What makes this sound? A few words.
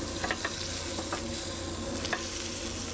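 frying steak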